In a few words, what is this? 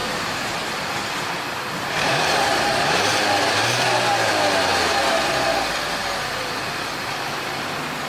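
car engine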